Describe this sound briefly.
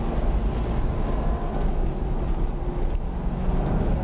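Chevrolet Corvette C5 Z06's LS6 V8 heard from inside the cabin while lapping a race track, its revs climbing in several pulls and dropping back between them, over a constant low rumble.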